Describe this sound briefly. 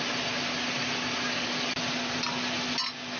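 Tools scraping and rubbing on the metal parts of a wheel loader's wheel hub, over a steady low hum.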